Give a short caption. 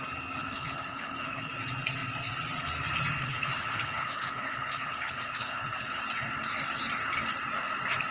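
Water running from a garden hose and splashing over a motorcycle, with a steady hum underneath.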